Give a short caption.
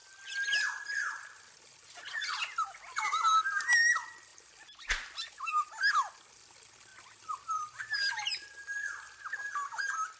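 Male black-naped oriole singing.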